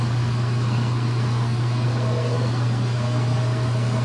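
Commercial kitchen ventilation fan running: a steady low hum under an even hiss of moving air.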